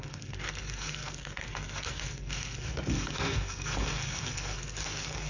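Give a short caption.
Plastic mailer and taped packaging being handled and unwrapped: irregular crinkling and rustling of thin black plastic and clear tape.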